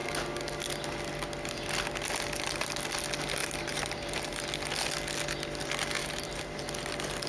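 Thin plastic bread bag crinkling and rustling as it is handled, a continuous run of irregular crackles.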